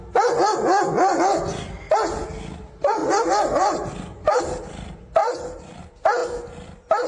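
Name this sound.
dog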